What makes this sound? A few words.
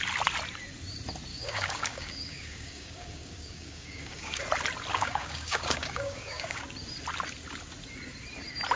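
footsteps in water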